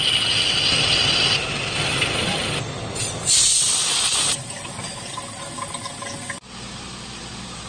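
Milling machine running a spiral end mill cutting into a C45 steel tube, a continuous grinding, hissing cut noise. About six and a half seconds in it gives way to a steady low machine hum.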